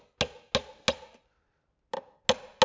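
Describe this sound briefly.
Hammer driving 1-inch sherardized pins through a wooden hive roof's wall into the inner bar.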